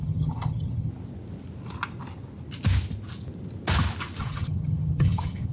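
Coconuts dropped from a palm tree hitting the ground: three heavy thuds a little over a second apart, the first the loudest. Lighter snaps and clicks come before them.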